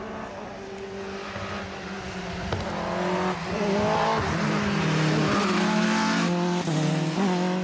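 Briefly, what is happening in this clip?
Rally cars driven hard on a wet tarmac stage, their engines revving up and down with gear changes and lifts for the corners, over a hiss of tyres on the wet road. Later on an engine climbs steeply through the revs several times as a car accelerates away.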